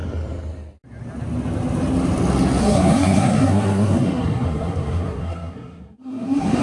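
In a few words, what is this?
car engine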